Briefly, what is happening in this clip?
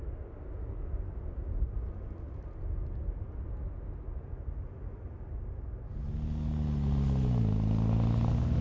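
Jet airliner taxiing, under a steady low rumble.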